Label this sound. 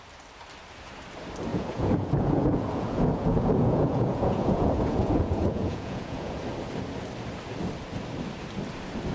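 rain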